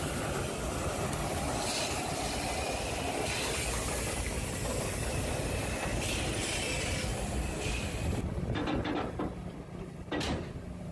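Steam locomotive 99 331, a narrow-gauge Molli tank engine, running slowly past, with exhaust chuffs every second or two over a steady mechanical running noise. Near the end, a few sharp clicks and one loud knock.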